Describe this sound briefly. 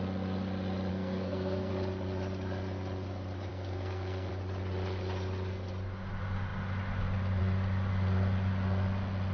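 John Deere 9620T tracked tractor's 500 hp diesel engine running steadily under load while pulling a reel disk through the soil.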